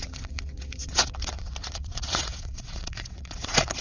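Foil wrapper of a Topps First Edition baseball card pack being torn open and crinkled by hand, a run of crackly rips with the sharpest a little over a second in, midway and near the end.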